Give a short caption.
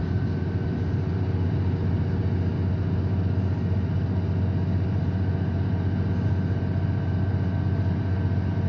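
Cummins ISL9 diesel engine of a Gillig Advantage 29-ft low-floor transit bus running steadily at cruise, heard from inside the passenger cabin as a constant low drone mixed with road noise.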